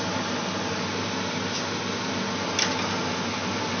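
Steady mechanical hum and hiss like a running fan, with a faint light click a little under three seconds in.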